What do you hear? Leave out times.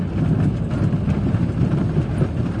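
Inside the cab of a 4x4 driving over a snowy dirt track: a steady low rumble of engine and tyres, with occasional light knocks.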